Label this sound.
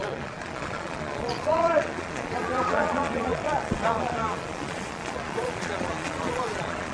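shouting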